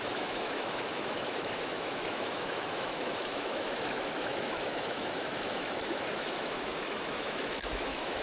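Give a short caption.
Mountain stream flowing steadily, a constant rush of water.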